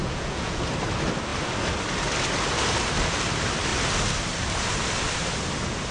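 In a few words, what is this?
ocean waves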